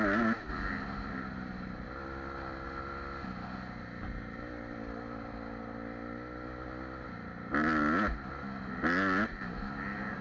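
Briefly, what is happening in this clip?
Dirt bike engine running while riding, its pitch rising and falling again and again as the throttle opens and closes, heard close from the bike's handlebar mount. About six short, very loud bursts of noise break in along the way.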